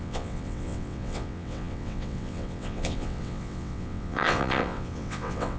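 Small metal hand tools handled on a workbench: faint scattered clicks, then a brief, louder clatter about four seconds in as a screwdriver is set down among pliers and other tools.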